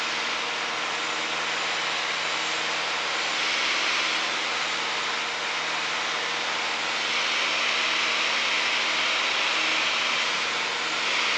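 Steady cabin drone of a Piper Warrior in flight: its four-cylinder Lycoming engine and propeller running at a constant setting under a hiss of wind. It swells slightly a few times but never changes its note.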